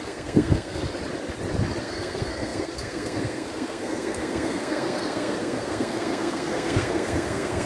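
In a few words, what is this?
wind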